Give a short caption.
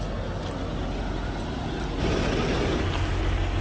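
A truck's diesel engine idling steadily.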